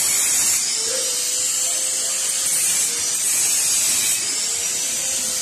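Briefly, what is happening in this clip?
Electric angle grinder grinding the steel frame of a motorcycle topbox carrier: a loud, high hiss of the disc on metal over the motor's whine, which sags in pitch several times as the disc is pressed into the metal.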